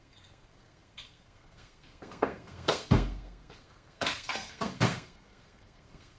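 Metal hand tools being handled, giving a few scattered clinks and knocks with a low thud about two and a half seconds in.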